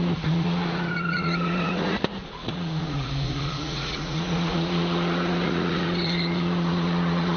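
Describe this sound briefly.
Older Volvo estate car doing burnout donuts on wet tarmac: the engine is held at high revs, falling off and climbing again as the throttle is lifted and floored, while the spinning rear tyres squeal and skid.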